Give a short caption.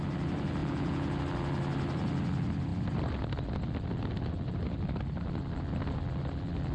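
Magni M16 gyroplane in cruising flight: its engine and propeller run at a steady drone, with wind rushing over the cockpit.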